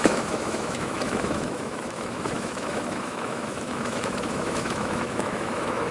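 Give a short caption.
Mongoose Tyax mountain bike rolling downhill on a dirt track: steady tyre and rattle noise.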